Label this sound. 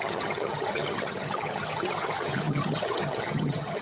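lake waves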